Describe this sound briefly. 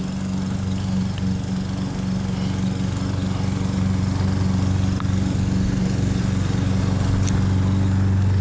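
Lawn mower engine running steadily close by.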